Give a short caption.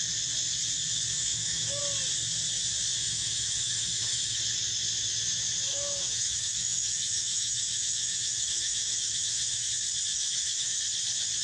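Steady, unbroken chorus of insects buzzing.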